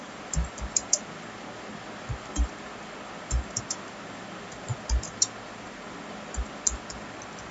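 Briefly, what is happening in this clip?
Computer keyboard being typed on: sharp key clicks in uneven runs with short pauses, over a faint steady hiss.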